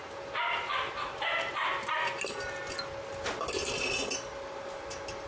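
A dog barking about five times in quick succession in the background, followed near the middle by a few sharp knocks and a brief rattle of metal parts being handled.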